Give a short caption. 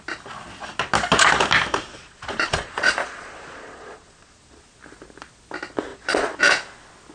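Handling noise as the laptop's detached display panel and stripped base are moved about on a wooden desk.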